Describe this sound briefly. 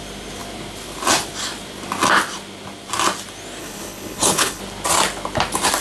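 Kitchen knife chopping an onion on a wooden cutting board: irregular sharp knocks of the blade through the onion onto the wood, some in quick runs, with pauses between.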